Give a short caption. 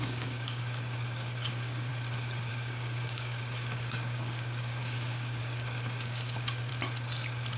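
Scattered faint clicks and scrapes of a Bogota rake pick and tension wrench working the pin stack of a TESA euro profile pin-tumbler cylinder, over a steady low hum.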